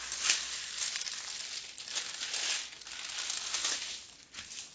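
Clear plastic protective film on a diamond painting canvas crinkling as it is laid back down over the canvas and smoothed flat by hand, rustling on and off.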